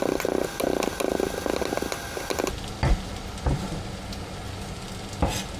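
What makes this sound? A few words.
chopping and stirring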